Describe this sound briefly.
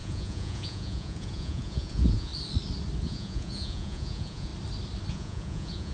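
Outdoor ambience: scattered faint chirps of small birds over a steady low rumble.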